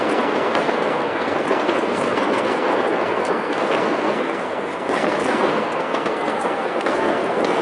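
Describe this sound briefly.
Aerial fireworks and firecrackers going off in a continuous crackle of many small bursts, over a crowd's voices.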